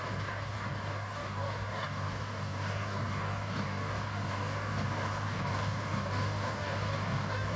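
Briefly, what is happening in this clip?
Tractor's diesel engine running steadily under load as it pulls and drives a small baler, with a constant low hum that grows louder as the machine comes closer.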